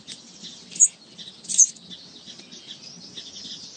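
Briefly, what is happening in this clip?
Small songbirds calling.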